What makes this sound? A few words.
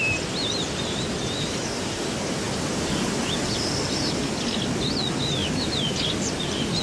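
birds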